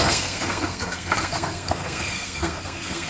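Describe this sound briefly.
Komatsu hydraulic excavator's diesel engine running steadily under load while its steel bucket digs into a pile of boulders, with repeated clanks, knocks and scraping of rock against steel.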